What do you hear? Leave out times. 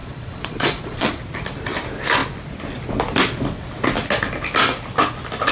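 Diecast car's box packaging being torn and pulled open by hand.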